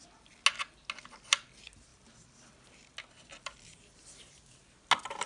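Light clicks of steel nail-drill burs being set one by one into the holder holes on top of a Strong manicure machine, a few scattered clicks and a quick cluster near the end.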